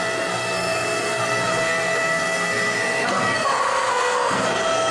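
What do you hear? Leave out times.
Hydraulic forging press running with a steady pump whine as its ram presses a tool into a red-hot steel hammer head.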